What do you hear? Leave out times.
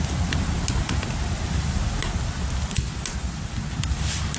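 Small wood fire crackling inside an aluminium beer-can survival stove: a dozen or so sharp, irregular pops over a steady low rumble of wind on the microphone.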